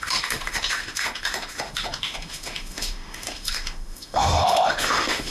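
European badger chewing food off a tiled floor: a quick run of small, crisp crunches and smacks. About four seconds in, a louder rustling noise comes in over them.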